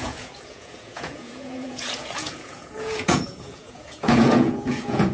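Water being poured from a glass into a pressure cooker of masala-fried mutton, splashing and filling the pot. A sharp knock comes about three seconds in.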